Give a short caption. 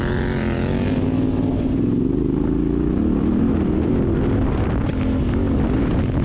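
Yamaha Ténéré 700's parallel-twin engine under way, its revs climbing and dropping several times as the bike accelerates and shifts, with heavy wind buffeting on the microphone.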